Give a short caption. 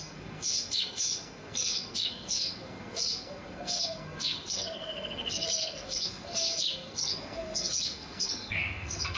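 House sparrows chirping, a steady stream of short high cheeps repeated over and over.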